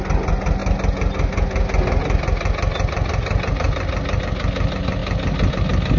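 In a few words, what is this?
tractor engine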